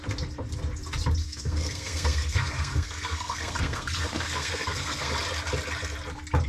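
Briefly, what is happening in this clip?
Water rushing in a kitchen sink's drain plumbing, with rubbing and knocking close to the microphone and a steady low hum underneath.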